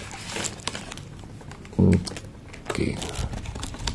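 Cardboard box flaps and clear plastic wrap rustling and crinkling as a 7x7 cube puzzle and its paper leaflet are pulled out of the packaging, with scattered small clicks and one short low thump about two seconds in.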